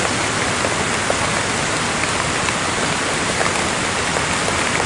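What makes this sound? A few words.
rain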